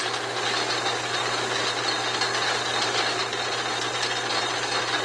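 Atlas/Craftsman 12-inch metal lathe running under its electric motor, a steady hum with a busy mechanical rattle from the drive and gearing, the spindle turning in reverse to bring the carriage back along the thread with the cutting tool backed clear of the work.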